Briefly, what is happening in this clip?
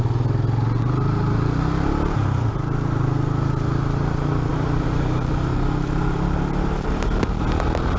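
A 2007 Yamaha Vixion's single-cylinder engine pulling away from a standstill.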